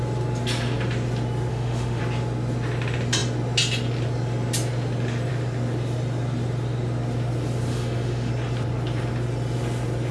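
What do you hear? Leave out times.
Steady low hum with light metallic clinks and knocks scattered through it.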